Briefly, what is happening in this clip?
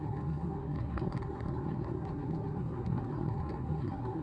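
Motorbike engine running at a steady cruising speed while riding, an even drone over road and wind noise.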